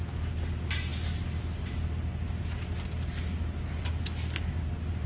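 Steady low mechanical hum in a workshop. About a second in, a sharp metallic clink rings briefly, and two light clicks follow a little after the four-second mark.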